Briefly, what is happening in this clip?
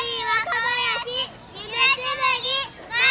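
High women's and children's voices of yosakoi dancers calling out a chanted call in three long, drawn-out phrases.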